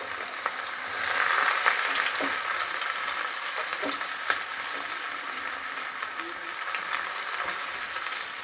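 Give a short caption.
Sliced red onions sizzling steadily in hot oil in a kadai, being fried until lightly browned, with a few light clicks of a wooden spatula against the pan.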